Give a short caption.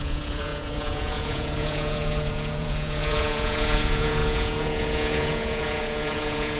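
Flite Wing 200 electric RC helicopter in flight: a steady pitched whine of the motor and spinning rotor, holding several even tones.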